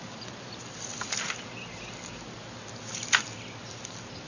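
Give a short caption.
Handfuls of loose garden soil dropped into a plastic bucket and hands scraping in it, mixing the soil into fertilizer.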